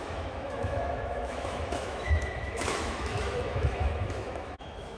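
Badminton doubles rally: a sharp crack of a racket hitting the shuttlecock about two and a half seconds in, with players' shoes squeaking briefly on the court floor and thudding footfalls.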